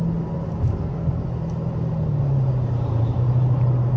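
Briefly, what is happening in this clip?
Dodge Hellcat's supercharged 6.2-litre HEMI V8 cruising on the freeway, heard from inside the cabin. The engine drones steadily.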